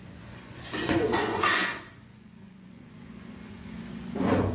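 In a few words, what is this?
cooking pan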